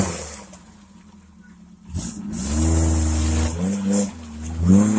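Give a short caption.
Off-road 4x4's engine revving in repeated bursts as it climbs a muddy rut, pitch rising and falling with each blip of the throttle.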